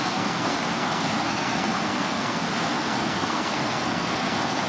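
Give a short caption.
River rapids rushing and splashing over boulders close by: loud, steady white-water noise with no change throughout.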